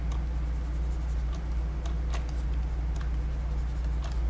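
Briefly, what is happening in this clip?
Scattered faint clicks of computer input devices at a desk, over a steady low electrical hum from the recording setup.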